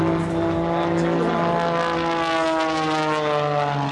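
Panzl 330 aerobatic monoplane's piston engine and propeller running steadily. The drone falls slowly in pitch as the plane comes past.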